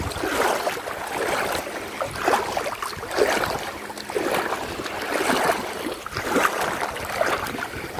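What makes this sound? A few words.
wading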